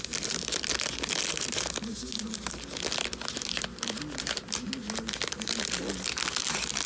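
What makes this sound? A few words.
plastic bag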